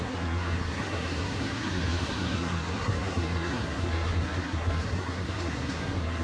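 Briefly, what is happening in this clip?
Double-stack intermodal container train passing at track speed: a steady rolling noise of the well cars' wheels on the rails.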